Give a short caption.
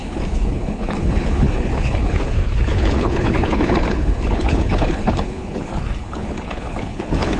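Electric mountain bike riding down a dirt singletrack strewn with dry leaves: a continuous low rumble and rattle of the tyres and frame over the ground, with wind on the microphone.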